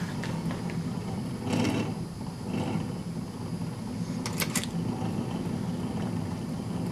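1951 RCA Victor 45-EY-4 record changer running after its motor was oiled: a steady low hum, a noisy rattling burst about one and a half seconds in and a quick cluster of sharp clicks around four and a half seconds in. The turntable is not running right.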